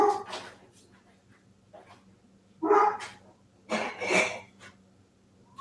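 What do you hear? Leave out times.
A dog barking in short single barks.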